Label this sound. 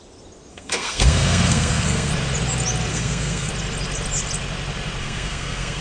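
car engine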